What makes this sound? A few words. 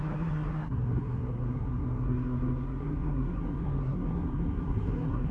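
car engine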